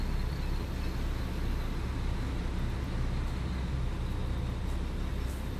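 Steady low rumble of a truck's engine running, with no change in level.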